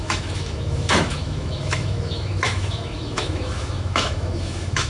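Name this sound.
weed chopping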